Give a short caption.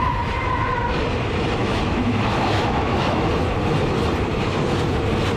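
CSR-class diesel locomotive 5108, heading a container freight train, passing directly over the rails: a loud, steady rumble of engine and wheels with rhythmic wheel clacks.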